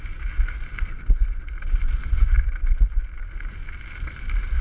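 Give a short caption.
Mountain bike coasting fast down a stony gravel track: wind buffets the microphone, and the bike clatters and knocks over loose stones.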